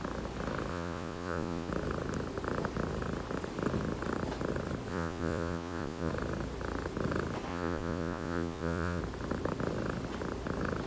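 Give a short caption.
Siamese cat purring steadily while his head and chin are rubbed.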